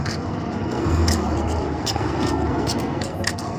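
Small knife blade scraping hardened filler off the repaired joint of a graphite badminton racket shaft: quick, irregular scraping strokes and clicks over a steady low hum.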